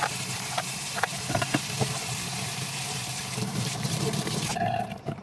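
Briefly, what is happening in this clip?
Kitchen tap water running into a stainless steel sink while a pressure cooker lid is rinsed, with small clinks and knocks of the metal parts being handled.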